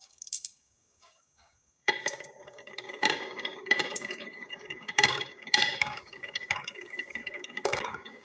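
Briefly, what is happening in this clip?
Green balls rolling one after another down a HABA wooden wavy slope, rattling from side to side along the winding groove.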